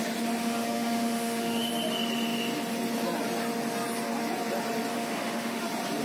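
Fire engine machinery running steadily, a constant humming drone with an even noisy roar, with crowd voices beneath.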